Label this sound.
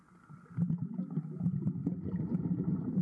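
air bubbles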